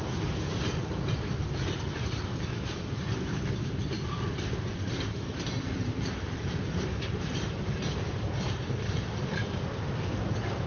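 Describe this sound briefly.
Loaded mineral hopper wagons of a freight train rolling past: a steady low rumble with the clatter of steel wheels on the rails.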